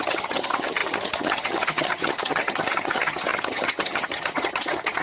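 Crowd applauding: many people clapping their hands together in a dense, loud patter.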